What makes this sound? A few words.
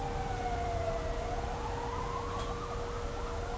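sound design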